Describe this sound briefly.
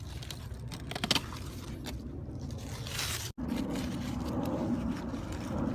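Hand pruning shears cutting through zucchini leaf stalks.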